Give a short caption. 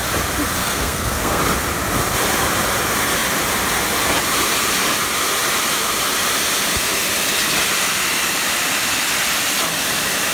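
Air hissing steadily out of the holes of a concrete vent grate in a dam's road surface, with flip-flops laid over some of the holes.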